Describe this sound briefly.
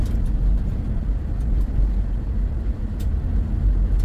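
A car driving on a gravel road, heard from inside the cabin: a steady low rumble of tyres on gravel and engine, with faint scattered clicks.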